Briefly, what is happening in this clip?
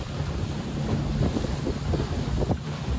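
Outboard motor of a small open fishing boat running steadily underway, a low hum under the rush of water from the wake, with wind buffeting the microphone.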